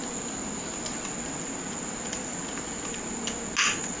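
Small screwdriver turning the locking screw in a dynamic microphone's metal handle: a few faint ticks, then one sharp metallic click near the end.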